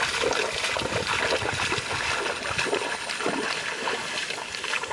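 Footsteps splashing and squelching through shallow muddy water, an uneven run of small wet splashes.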